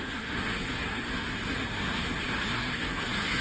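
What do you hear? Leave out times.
Snowmobile engine running at speed on a trail, its pitch rising and easing with the throttle, under a steady rush of track, snow and wind noise.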